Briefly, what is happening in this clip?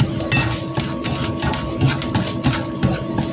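Cookware clatter at a nonstick frying pan.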